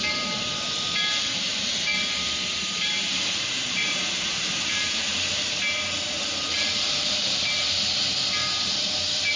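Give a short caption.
Denver & Rio Grande Western narrow-gauge steam locomotive #340 standing with steam hissing from its cylinders.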